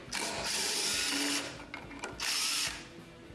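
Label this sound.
cordless drill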